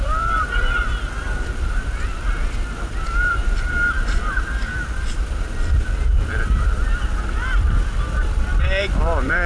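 Distant bird calls, short rising-and-falling calls scattered throughout, with several in quick succession near the end. Underneath is a low rumble of wind on the microphone.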